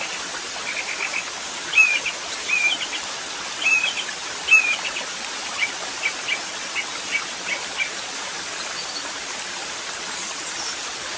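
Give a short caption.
Small bird chirping.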